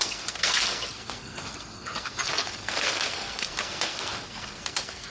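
Dry leaves and undergrowth rustling, with irregular sharp snaps and clicks of stems and twigs being broken or trodden on.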